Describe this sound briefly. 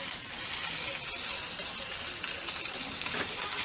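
Bok choy sizzling in a hot wok while a metal ladle stirs it, scraping and clinking against the wok.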